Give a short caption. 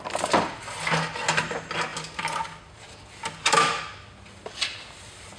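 Rubber air-intake boot being worked loose and pulled off the throttle body: scattered rubbing, scraping and knocking of rubber and plastic parts.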